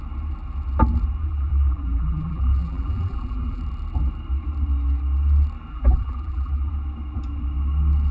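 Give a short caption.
Off-road vehicle driving along a rough dirt trail: a heavy low engine and drivetrain rumble that rises and falls with the throttle, with three sharp knocks as it jolts over bumps.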